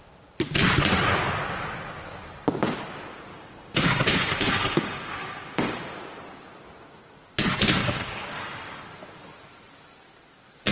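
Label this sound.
fireworks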